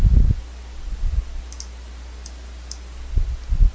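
Dull low thumps, a cluster at the start and another near the end, with a few short, faint computer mouse clicks in between over a steady low hum.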